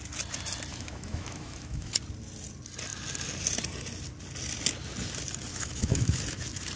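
Dry corn husks crinkling and tearing as they are handled and pulled apart, with a few sharp ticks.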